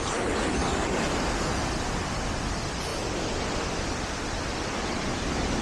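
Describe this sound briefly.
Black Sea waves washing onto the shore in a steady surf.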